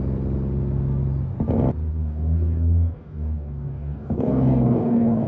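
Western Star truck's diesel engine heard from inside the cab while driving through the gears. The engine note changes and dips between about two and a half and four seconds in, then comes back strongly under load, with a short burst of noise about one and a half seconds in.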